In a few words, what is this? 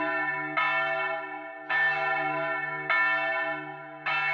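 church bell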